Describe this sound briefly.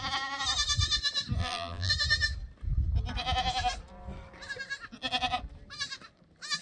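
A flock bleating: many wavering calls from several animals, often overlapping, one after another throughout. A low rumble sits beneath them for roughly the first two-thirds.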